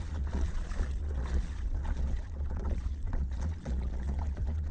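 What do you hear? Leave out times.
Water rushing and splashing along the hull of a moving sea kayak, with wind rumbling on the microphone.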